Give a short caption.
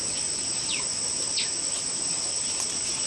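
Insects droning steadily at a high pitch, with about six short falling chirps scattered through.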